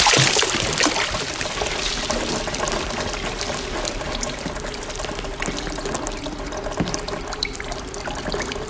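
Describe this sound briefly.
Thick liquid sludge of a body dissolved in hydrofluoric acid pouring and splattering onto a floor.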